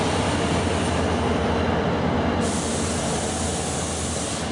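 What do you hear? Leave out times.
An NJ Transit Alstom PL42AC diesel locomotive's engine hums as it goes by and fades while its Comet passenger coaches roll past, slowing into the station.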